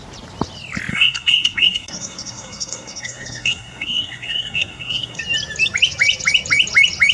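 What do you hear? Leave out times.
Bokmakierie singing.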